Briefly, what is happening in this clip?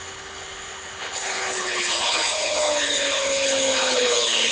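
Dremel rotary tool cutting the sheet-metal firewall: a high motor whine that sags in pitch as the bit bites into the metal and climbs again as it eases off, under a gritty grinding hiss.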